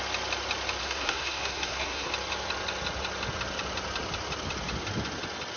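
Porsche Panamera 3.0-litre turbocharged petrol engine idling hot with a rapid, even ticking (about five ticks a second). The tick appears once the engine is warm and speeds up with engine revs; the mechanic narrows it to piston scuffing or a faulty rocker arm rather than a bearing knock.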